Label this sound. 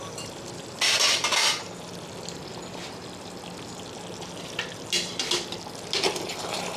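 pot and spoon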